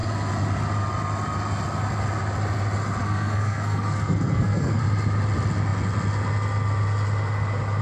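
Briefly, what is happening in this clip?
New Holland 8070 combine harvester's diesel engine running steadily with a low drone.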